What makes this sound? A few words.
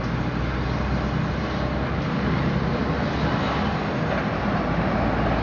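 jet engine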